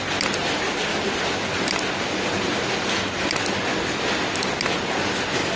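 Computer mouse button clicking: four sharp single clicks spaced about one to one and a half seconds apart, with a few fainter ticks, over a steady hiss.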